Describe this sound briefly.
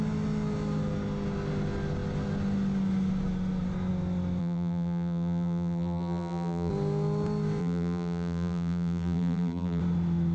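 Honda CBR650F's inline-four engine pulling uphill through a run of corners, its pitch rising and falling with the throttle several times.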